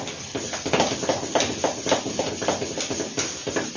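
Wooden spoon beating thick cake batter in a bowl by hand, a steady run of soft knocks and scrapes at about three strokes a second. It is a last mixing of the finished vanilla cake batter.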